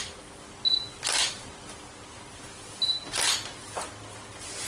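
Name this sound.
comb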